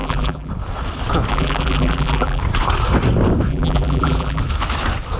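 Mountain bike descending a muddy forest trail at speed: a steady rumble of wind and tyres on the ground, with frequent clicks and rattles from the bike as it runs over bumps and roots.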